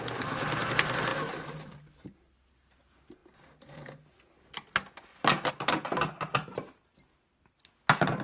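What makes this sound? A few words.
sewing machine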